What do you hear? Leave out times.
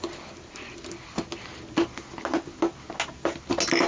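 Scattered clicks, clinks and knocks of metal and polymer parts and a screwdriver as a vertical grip is screwed onto an aluminium rifle chassis.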